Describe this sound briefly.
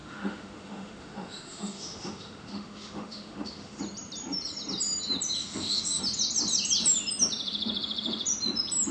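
Steam-hauled passenger train rolling over the rails and away, a loud, steady rumble that slowly fades.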